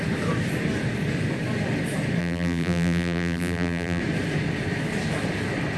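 Electric suburban train running at speed, heard from inside the carriage: a steady low rumble of wheels on the rails.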